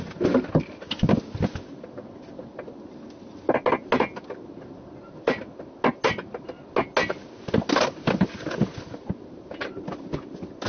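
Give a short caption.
A hammer tapping a handful of times on a solar panel's aluminium frame.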